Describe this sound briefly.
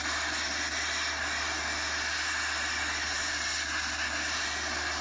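Thermal lance burning into a thick steel shaft: a loud, steady hiss of the oxygen jet and burning metal.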